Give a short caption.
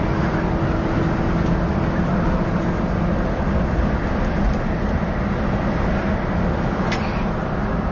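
Intercity bus engine and road noise heard from inside the moving coach: a loud, steady drone with a low hum.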